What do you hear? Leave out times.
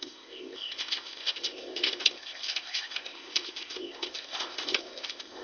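Several caged domestic pigeons cooing over and over, with short clicks and scuffles in between.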